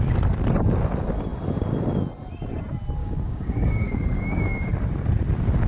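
Wind rushing and buffeting over an action camera's microphone as a Star Flyer swing seat circles at speed high up the tower, a steady low rumbling roar that eases briefly a little over one and a half seconds in.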